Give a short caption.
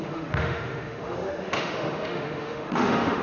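About six sudden thuds of bodies being thrown and slammed onto a padded gym mat during martial-arts takedowns, each dying away in a large echoing hall.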